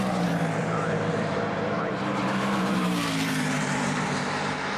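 Formula 5000 racing cars' 5-litre V8 engines going by on the straight, the engine note dropping in pitch as a car passes at the start and again about three seconds in.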